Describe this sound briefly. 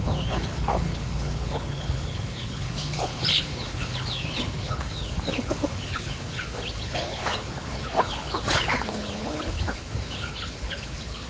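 A flock of chickens clucking on and off while feeding, with many short high calls and a few sharp clicks, over a low steady rumble.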